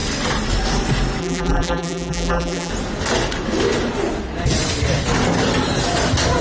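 KTK automatic screen printing machine running, with scattered mechanical clicks and a louder stretch of noise about five seconds in.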